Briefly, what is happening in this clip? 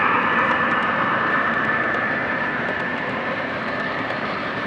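Lionel three-rail O-gauge model freight train rolling past on its track, a steady rolling rumble with a thin high whine, fading gradually as the train pulls away.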